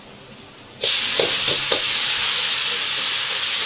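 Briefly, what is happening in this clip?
Green Sichuan peppercorns, ginger, garlic and scallions hitting hot oil in a wok.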